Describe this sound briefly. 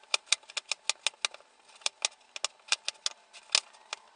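Hands kneading sticky date paste in a ceramic bowl.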